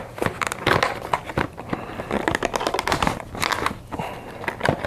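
A card reader's small retail box and its packaging being handled and opened: crinkling and crackling of cardboard and plastic, with several sharp clicks and snaps.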